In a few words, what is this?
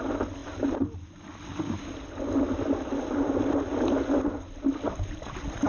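wind and water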